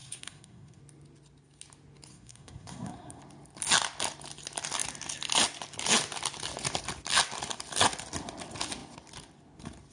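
Plastic wrapper of a football trading-card pack being torn open and crinkled, a run of sharp crackling rustles from about three to nine seconds in.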